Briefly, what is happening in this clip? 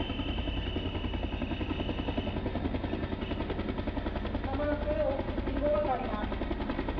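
UH-1 Huey helicopter flying low overhead, its two-blade rotor beating in a rapid, steady chop.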